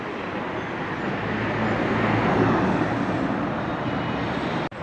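Street traffic noise, swelling as a vehicle passes about halfway through and then easing off, with a brief gap near the end.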